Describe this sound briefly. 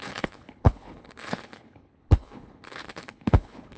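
Brothers "Daffodil" 16-shot, 200-gram firework cake firing.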